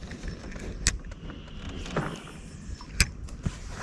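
Spinning rod and reel being handled: scattered light clicks and rattles, with two sharper clicks about a second in and a little after three seconds.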